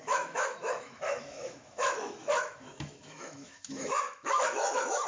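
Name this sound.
dog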